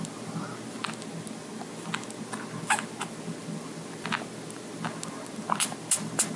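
Guinea pig grooming and moving about on a blanket: faint, scattered small clicks and ticks, with a quick run of three louder clicks about five and a half seconds in.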